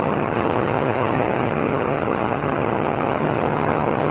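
Shallow, fast-flowing stream rushing over rocks: a steady rush of water that cuts off abruptly near the end.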